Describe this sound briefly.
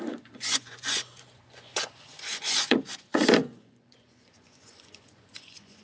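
Rubbing and scraping of hands and a sleeve working at a propane hose fitting under a van.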